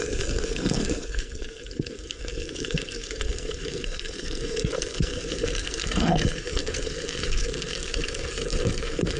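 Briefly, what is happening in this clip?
Underwater reef ambience heard through a camera housing: a steady, dense crackle of tiny clicks, the sound of snapping shrimp on a coral reef, with a few louder swishes of water moving past the camera.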